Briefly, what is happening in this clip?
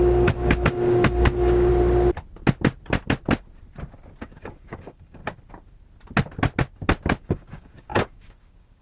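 Pneumatic nailer firing in quick bursts of several sharp shots, fastening wooden drawer-glide strips to a cabinet panel.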